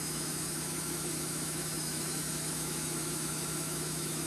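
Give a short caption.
Homebuilt sawmill's engine running at a steady, even speed.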